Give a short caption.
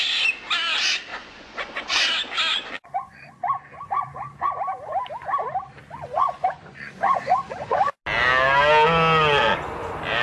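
A string of animal sounds.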